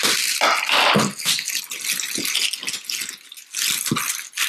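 Clear plastic wrap crinkling and rustling in irregular bursts as it is cut with scissors and pulled off a large cardboard box.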